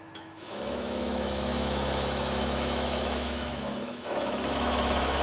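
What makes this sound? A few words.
milling machine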